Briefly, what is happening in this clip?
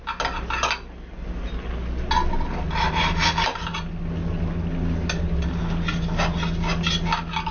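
Knife and fork scraping and clicking against a plate as a roasted turkey breast is cut into small slices, in short irregular strokes. A steady low hum runs underneath.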